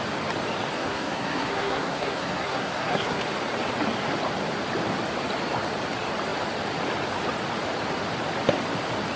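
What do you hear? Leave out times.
Steady rush of a flowing river, with a few brief sharp sounds standing out now and then.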